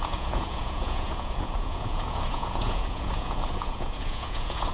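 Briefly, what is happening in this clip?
A car driving in the rain: steady low rumble of the engine and tyres on a wet road, under a constant hiss of rain and spray, with a few sharp ticks scattered through.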